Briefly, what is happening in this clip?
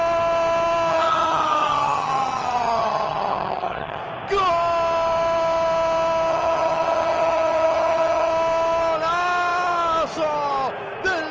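Radio football commentator's long drawn-out goal cry, "¡Gooool!": a loud held shout that slides downward in pitch.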